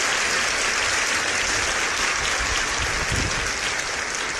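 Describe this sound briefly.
Crowd applauding steadily.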